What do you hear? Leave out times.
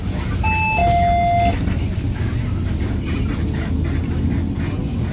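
Inside a Zyle Daewoo NEW BS106 NGV city bus under way, its natural-gas engine and road noise giving a steady low rumble.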